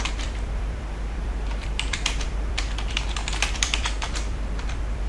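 Typing on a computer keyboard: short irregular runs of keystrokes with pauses between them.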